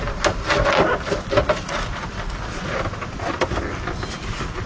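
Clear acrylic motorcycle windscreens being handled and pressed together, their protective plastic wrap crinkling: a few sharp crackles and taps in the first second, then fainter scattered crinkling.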